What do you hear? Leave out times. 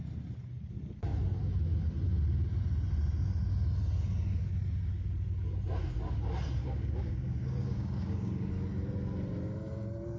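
Cruiser motorcycle engines running loud as bikes ride past.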